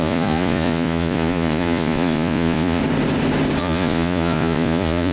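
Steady in-cab engine and road drone of a Marcopolo Viaggio coach cruising at highway speed, an even, unbroken hum.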